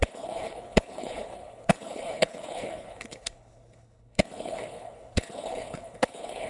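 Glock pistol firing a string of about eight shots, roughly a second apart, with a longer pause about three seconds in, while a competitor shoots a USPSA stage.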